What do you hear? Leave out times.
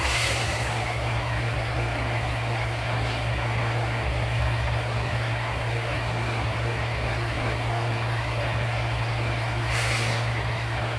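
Matsuura Railway MR-600 series diesel railcar's engine running with a steady low drone.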